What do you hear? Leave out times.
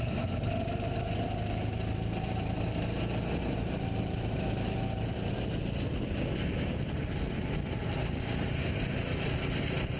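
Go-kart's small engine running steadily at speed, heard from on board the kart, its pitch holding nearly level with only slight rises and dips through the corners.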